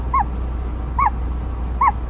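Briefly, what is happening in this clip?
Ostrich chick calling from inside its pipped egg: short chirps, mostly in quick pairs.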